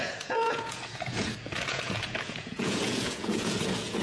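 Gloved hands rummaging in a cardboard parcel, its packaging rustling and crinkling in quick, irregular crackles.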